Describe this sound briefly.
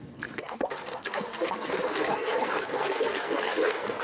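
A hand swishing and scrubbing a plastic toy goose in a plastic basin of muddy water.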